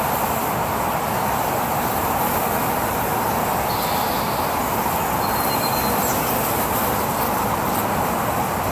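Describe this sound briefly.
Honey bees at a hive entrance buzzing as a steady, unbroken hum of many wings.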